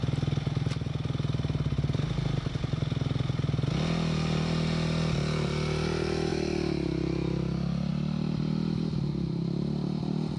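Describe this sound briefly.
2008 Yamaha YZ250F's 250 cc four-stroke single-cylinder engine idles.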